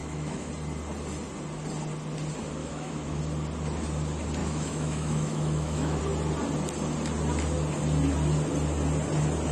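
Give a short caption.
Express train of LHB passenger coaches running past on the track beside the platform.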